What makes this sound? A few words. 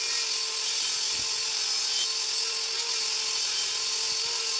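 table saw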